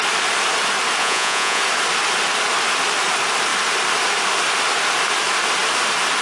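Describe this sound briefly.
Deschutes River rushing over a shallow, rocky riffle: a steady, even hiss of moving water.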